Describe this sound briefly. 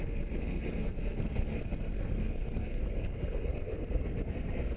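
A motorcycle cruising at a steady road speed: an even engine drone under a heavy, constant rush of wind on the microphone.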